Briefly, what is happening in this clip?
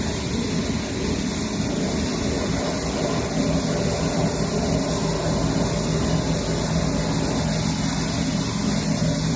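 SLA-series kraft paper slitter rewinder running, a steady mechanical whir and hiss.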